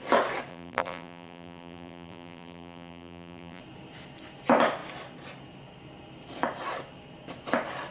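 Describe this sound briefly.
A cleaver cutting through tomatoes onto a wooden cutting board.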